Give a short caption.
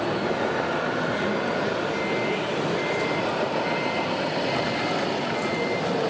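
Reversing beeper of a 1:16-scale RC truck's sound module.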